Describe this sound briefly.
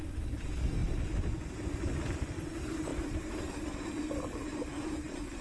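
Wind rushing over the camera microphone and a hardtail mountain bike's tyres rolling fast over loose dirt and gravel on a downhill descent. The noise is continuous.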